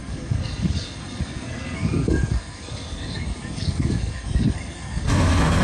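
Birds chirping in short calls over an uneven low rumble. About five seconds in, the sound cuts abruptly to louder steady street traffic of motorbikes and cars.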